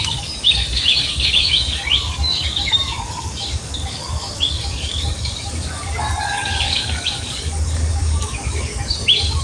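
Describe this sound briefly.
Many small birds chirping at once, a dense, unbroken run of short, high, falling chirps mixed with a few lower whistled notes.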